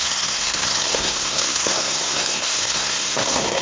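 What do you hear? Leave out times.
Panda Feuerwerk 'Frozen' triangle firework battery going off.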